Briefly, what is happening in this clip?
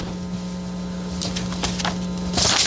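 Steady low electrical hum.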